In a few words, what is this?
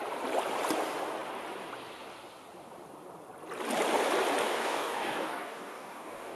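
sea waves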